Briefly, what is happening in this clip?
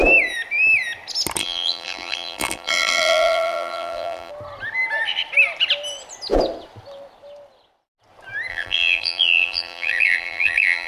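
Birds chirping and singing in short repeated phrases over a steady background hiss.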